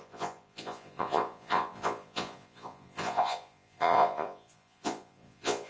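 Sticky homemade slime squelching and clicking in short, irregular bursts as it is squeezed and kneaded by hand, with a louder clunk about three and a half seconds in as the bowl is moved.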